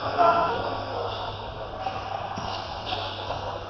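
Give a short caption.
Basketball bouncing on a hardwood gym court, with scattered sharp knocks from play and indistinct shouts and chatter from players and spectators echoing in a large gym; a steady low hum runs underneath for most of it.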